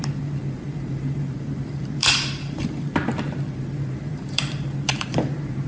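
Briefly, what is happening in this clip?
Utility knife blade cutting soap.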